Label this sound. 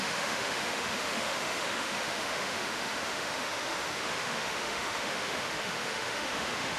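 ocean surf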